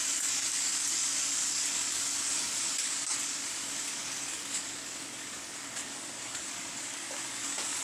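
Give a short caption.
HO scale model train running around the layout: a steady hissing whir that slowly fades and swells, with a few sharp clicks.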